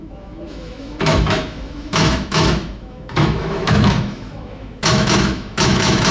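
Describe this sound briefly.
Typewriter keys clattering in quick irregular runs with short pauses between.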